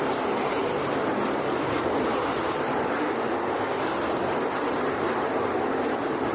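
A field of dirt late model race cars running at speed around a dirt oval, their V8 engines blending into one loud, steady drone with no single engine standing out.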